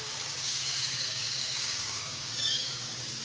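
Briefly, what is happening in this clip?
Chicken pieces frying in oil in a karahi, a steady sizzle as they are stirred with a silicone spatula, with a low steady hum underneath.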